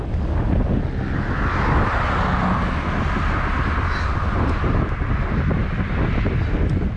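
Wind buffeting the microphone of a camera on a moving road bike, a steady heavy rumble. A car passes in the middle of it, its tyre noise swelling to a peak about one and a half to two and a half seconds in and then fading.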